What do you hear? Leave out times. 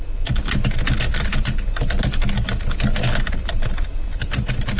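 Fast, continuous typing on a computer keyboard, at around 65 words a minute, the keystrokes clicking in quick irregular runs over a steady low background hum.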